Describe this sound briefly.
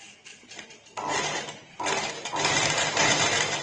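A domestic sewing machine running as it stitches a seam through cloth, in a few stretches with brief stops.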